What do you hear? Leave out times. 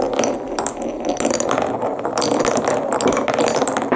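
Glass marbles rolling through a wooden Cuboro marble run: a continuous rolling rumble through the grooves and tunnels of the beech blocks, with many sharp clicks and clacks as the marbles drop, strike the wood and knock against each other.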